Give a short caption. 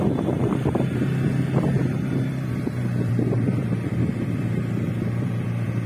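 Car engine humming steadily under load, with rumbling road and wind noise, heard from inside the moving car.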